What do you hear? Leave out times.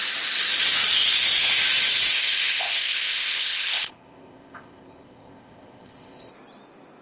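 Chicken sizzling on a hot grill pan.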